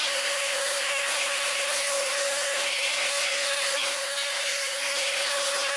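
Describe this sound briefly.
Canister vacuum cleaner running in reverse as a blower, its hose moved to the exhaust outlet, blasting air through a desktop computer case: a steady motor whine under a loud rush of air that changes in tone as the nozzle moves over the parts.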